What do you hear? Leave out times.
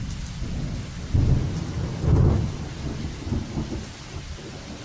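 Thunderstorm: thunder rumbling low and almost without a break over steady rain.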